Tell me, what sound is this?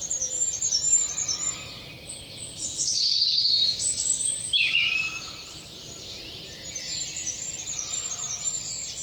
Soundscapes > Nature
Recorded from 05:37 BST, with sunrise being at 05:26 BST. Unbroken recording with nothing removed. This is a suburban residential area with an oak tree nearby. Sounds include: European Robin Common Wood Pigeon Eurasian Magpie Dog barking Recorded with Zoom F1 Essential and Earsight stereo pair mics.